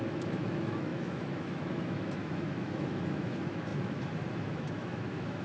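Steady road and engine drone inside a moving car's cabin at highway speed.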